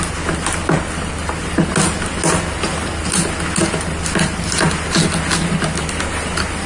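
Irregular light clicks and taps as hands work red control wires into the terminals of a contactor and its neighbouring circuit breaker, the plastic housings and wire ends knocking now and then, about eight to ten times with the sharpest pair around the middle.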